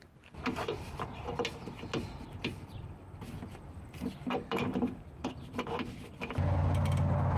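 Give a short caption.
Scattered metal clicks and clinks of an adjustable wrench working the bolt on a solar panel's aluminium mounting bracket.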